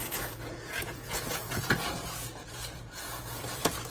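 Cardboard subscription box being opened by hand: the lid and flaps scrape and rub against each other, with a couple of sharp clicks about two seconds apart.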